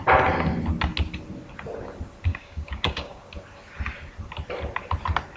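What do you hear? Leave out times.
Computer keyboard being typed on: irregular runs of keystroke clicks as code is entered.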